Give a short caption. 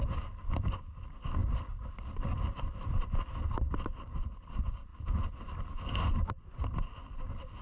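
Wind buffeting the camera microphone in uneven gusts, with scattered irregular knocks from the moving camera.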